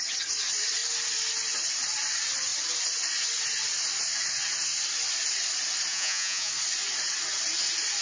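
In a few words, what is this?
frying food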